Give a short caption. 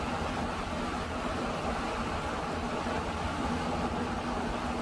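Electric fan running on a homemade TRIAC phase-control speed controller: a rush of air from the blades over a steady motor hum.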